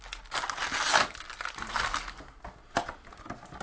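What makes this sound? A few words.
card packs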